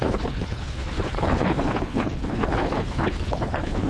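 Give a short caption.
Wind buffeting the camera microphone over sea water surging and splashing around rocks and kayak paddles.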